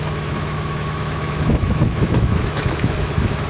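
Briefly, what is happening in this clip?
Wind buffeting the microphone over a steady low hum.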